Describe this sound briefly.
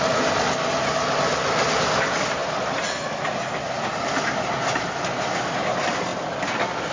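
Freight train passing close by.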